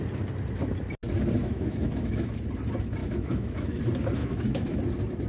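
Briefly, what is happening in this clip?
Steady engine and tyre rumble of a vehicle driving on an unpaved gravel road, heard from inside the cab.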